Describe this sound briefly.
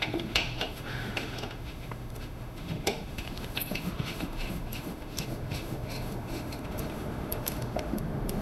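Hand socket ratchet clicking as the bolts on a hydraulic tank lid are run down and snugged, with light metal clinks from the bolts and tools being handled.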